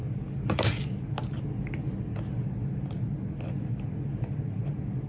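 Two sharp snips of scissors cutting the tails of a gold eyelash-trim bow, one at the start and a louder one about half a second in, followed by faint light clicks of paper being handled over a steady low hum.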